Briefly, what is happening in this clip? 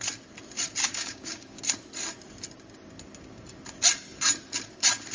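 Hand hacksaw cutting through a steel electrical conduit clamped in a vise: a continuous run of rasping back-and-forth strokes of the fine-toothed blade on metal.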